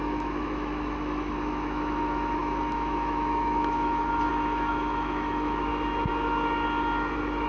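A steady machine hum with two constant tones over a wash of noise, and a single sharp click about six seconds in.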